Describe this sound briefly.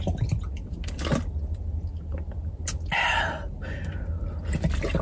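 A man drinking from a plastic bottle of water: faint clicks and swallowing sounds.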